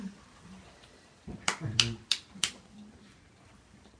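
Four quick, sharp hand claps or slaps, close together about halfway through, with brief low voice sounds mixed in.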